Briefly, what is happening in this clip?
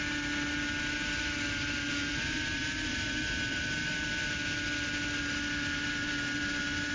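Cinewhoop FPV drone's brushless motors and ducted propellers whining steadily, several tones moving up and down in pitch with the throttle.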